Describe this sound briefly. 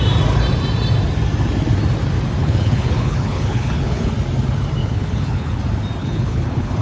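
Steady city street traffic noise with a low rumble throughout, and brief snatches of voices here and there.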